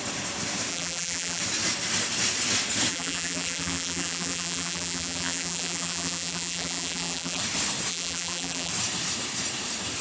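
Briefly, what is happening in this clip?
Freight train hauled by two twin-section 2ES5K Ermak electric locomotives passing. While the locomotives go by there is a steady whine.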